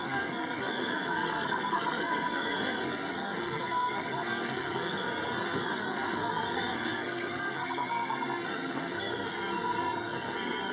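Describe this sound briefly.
SeeMeCNC Orion delta 3D printer running a print, its stepper motors whining in tones that shift as the head moves, over a steady even noise.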